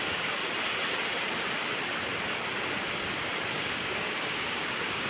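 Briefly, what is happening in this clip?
Waterfall plunging into a rocky gorge pool: a steady, loud rush of falling water.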